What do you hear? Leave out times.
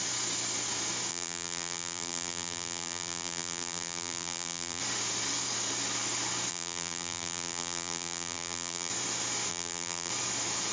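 Dental equipment running with a steady, unbroken high hiss and whir, of the kind made by a dental laser's air-water spray and the suction working together.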